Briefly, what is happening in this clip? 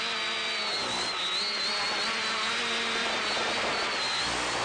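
X550AIOP quadcopter's electric motors and propellers whining, heard over the FPV video downlink under heavy hiss. The whine's pitch wavers up and down continually as the motors adjust.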